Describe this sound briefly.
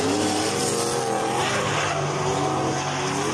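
Drift cars' engines revving hard, the pitch repeatedly rising and falling as they slide sideways, over the hiss and squeal of spinning tyres. The sound changes abruptly a few times, at cuts between runs.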